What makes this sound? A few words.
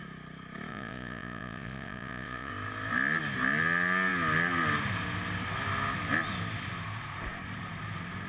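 dirt bike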